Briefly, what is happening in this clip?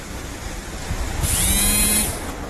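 A small motor whirring in short spells.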